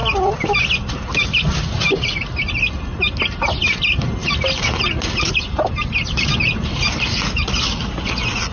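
Mother hen clucking low to her two-month-old chicks, while the chicks peep repeatedly in short, high, falling notes; a few sharp clicks are scattered through.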